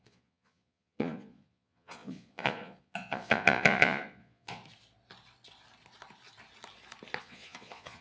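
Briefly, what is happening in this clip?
Intermittent clatter and knocks of plastic bowls and utensils being handled, in short bursts with silent gaps between them.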